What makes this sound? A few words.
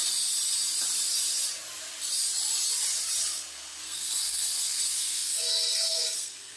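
arc welder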